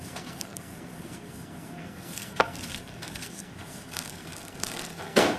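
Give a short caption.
Parchment paper rustling and crinkling as roll cakes are wrapped and rolled with a wooden rolling pin, with several sharp knocks of wood and cake rolls against the work table, over a steady low hum.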